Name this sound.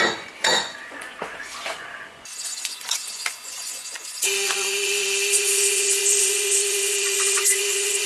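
vacuum pump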